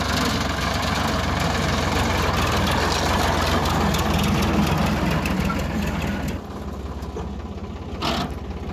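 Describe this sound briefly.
Sonalika farm tractors' diesel engines idling and running, a steady low drone that swells and dips in level.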